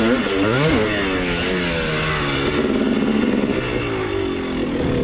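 Dirt bike engine revving up and down with the throttle while riding, its pitch rising and falling again and again, heard from on the bike.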